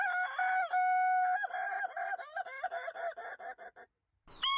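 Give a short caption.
Several different roosters crowing one after another, about ten crows in all, each a long pitched cock-a-doodle-doo that rises, holds and falls away. The crows are cut together with abrupt breaks between them.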